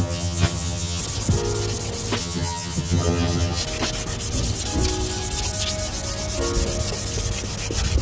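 320-grit wet sandpaper rubbed back and forth by hand over a wet polycarbonate headlight lens, cutting through the old oxidized clear coat. Steady scratchy rubbing.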